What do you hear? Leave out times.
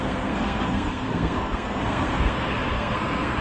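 Strong gusty wind buffeting the microphone.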